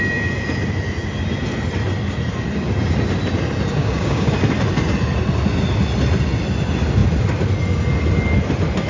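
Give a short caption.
Norfolk Southern double-stack intermodal freight train rolling past: a steady rumble of wheels on rail.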